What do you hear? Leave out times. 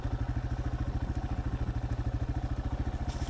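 Yamaha Serow 250's air-cooled single-cylinder four-stroke engine running at low, steady revs as the trail bike is ridden.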